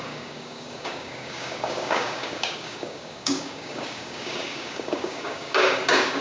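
Scattered short clicks and knocks at uneven intervals, the loudest two close together near the end.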